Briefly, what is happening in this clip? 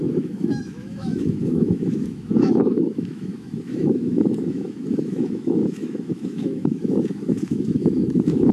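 Geese honking repeatedly, with several calls overlapping throughout.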